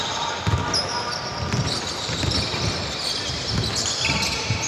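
A basketball being dribbled on a court, a low thump about every two-thirds of a second, over steady high-pitched tones.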